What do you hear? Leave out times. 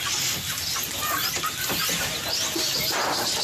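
Hens and roosters in a barn pen clucking and calling.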